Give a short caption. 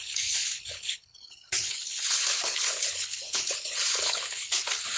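A water-soaked lump of red dirt crumbled by hand in a basin of muddy water.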